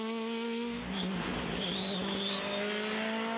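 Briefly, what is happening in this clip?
Rally cars driving a special stage one after another. Their engines rev high and drop in steps through gear changes, with stretches of loud rushing noise as the cars pass.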